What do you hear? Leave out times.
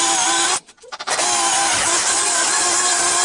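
A power drill runs in three bursts as a twist bit bores into a wooden slat.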